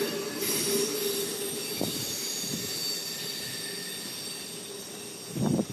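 Steel wheels of a passenger train squealing on the curving track as the last car rolls away, the sound fading steadily. About two-thirds of the way through there is a short, louder low bump.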